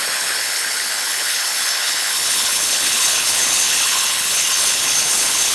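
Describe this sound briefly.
Hikoki angle grinder cutting into a concrete paving slab.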